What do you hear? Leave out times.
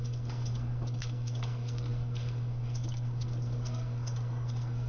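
A loud, steady low hum with frequent small clinks and taps of utensils and dishes, irregular and sharp, over it.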